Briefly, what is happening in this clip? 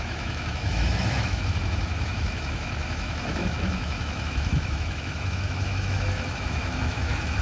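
GMC C4500's Duramax V8 turbodiesel running, at idle and pulling the truck slowly past, with a steady high whine over the diesel drone.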